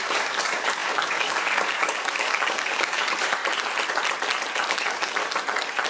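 Audience applauding steadily after a lecture ends, tapering off near the end.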